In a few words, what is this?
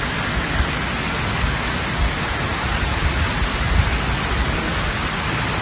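fountain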